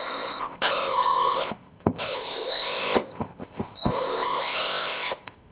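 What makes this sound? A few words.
cordless drill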